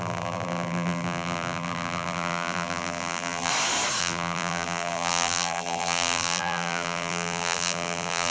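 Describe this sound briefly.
Single-turbocharged Pontiac Trans Am engine revving hard through a burnout, its pitch swinging up and down over and over as the rear tyres spin.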